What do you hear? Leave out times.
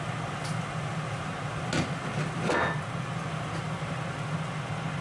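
Steady machine hum.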